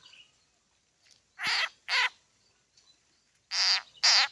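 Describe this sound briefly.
Frog giving harsh distress cries as it is seized by a snake: a string of short, loud calls, several in pairs.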